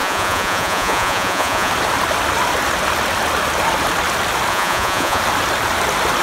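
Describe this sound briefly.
Storm runoff rushing as a shallow sheet of water over a street's asphalt and along the curb, a steady flowing noise like a stream.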